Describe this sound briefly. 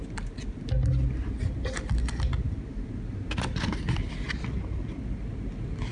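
Handling noise: a paper booklet rustling as it is held and moved.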